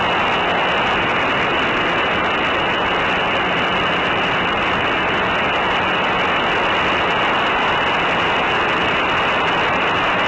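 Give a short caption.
Loud, steady rush of airflow and propeller-drive noise picked up by a camera riding on a Senior Telemaster model airplane in flight, with a faint steady hum underneath that fades in and out.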